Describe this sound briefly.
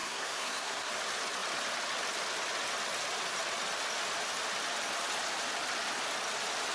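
Kubota four-row combine harvester running while cutting rice: a steady, loud, hissing machine noise of engine and threshing.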